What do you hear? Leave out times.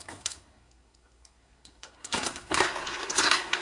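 Loose 9mm brass cases clattering and clinking in a running Hornady Lock-N-Load case feeder, with a steady motor hum underneath.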